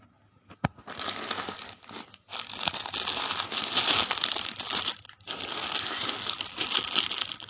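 Clear plastic wrapping around folded cloth suits crinkling and rustling as it is handled and opened, in three long spells with brief pauses. A single sharp click comes about half a second in.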